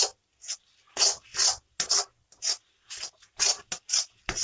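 Semolina dough being stirred and scraped around a kadhai, with repeated short scraping strokes about two a second. The water has cooked off and the dough is being worked in a little oil.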